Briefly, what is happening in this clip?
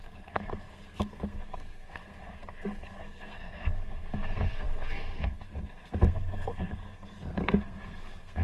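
Folding sea kayak being paddled.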